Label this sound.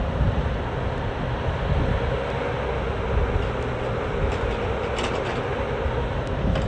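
excavator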